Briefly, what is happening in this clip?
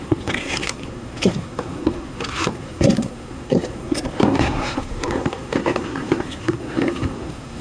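Cucumbers being handled and trimmed with a knife: irregular sharp clicks and taps of the blade and the cucumbers knocking about. There is also rustling as cucumbers are taken from a plastic bucket.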